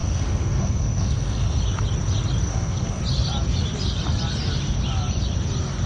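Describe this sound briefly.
Insects singing.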